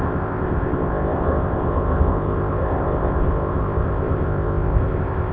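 A car driving: a steady low engine hum and road rumble that holds evenly throughout.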